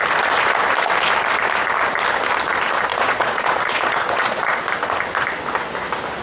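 Audience applauding after a speech, the clapping thinning out and dying away about six seconds in.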